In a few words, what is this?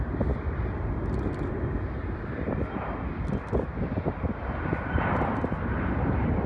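jet engine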